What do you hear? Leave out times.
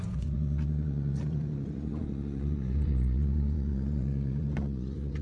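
A few sharp knocks and clatter.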